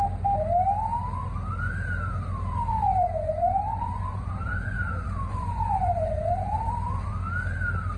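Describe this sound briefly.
Fire engine siren.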